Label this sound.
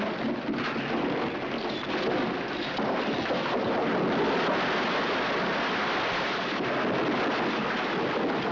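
coal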